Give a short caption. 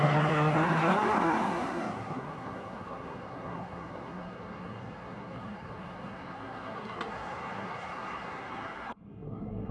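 Mercedes-Benz heavy truck's diesel engine running at low speed.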